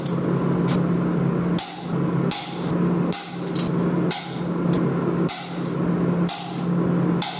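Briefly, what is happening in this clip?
A run of sharp metal hammer taps on a steel driver held against an NP231 transfer case, about a dozen strikes at a quickening pace.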